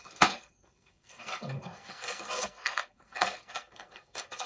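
Handling of a packaged Atlas HO scale manual snap switch: a single sharp knock about half a second in, then a run of irregular crinkling and clicking from its plastic packaging.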